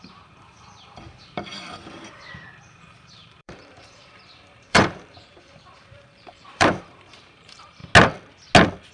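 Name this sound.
cleaver chopping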